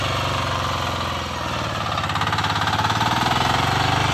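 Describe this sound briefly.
Shrachi 9 HP single-cylinder diesel power weeder running at working speed while it tills soil.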